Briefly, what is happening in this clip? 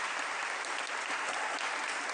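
Concert hall audience applauding.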